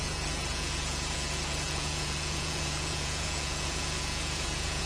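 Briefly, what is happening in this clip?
Steady low hum with an even hiss and no distinct sound events: the soundtrack's background noise.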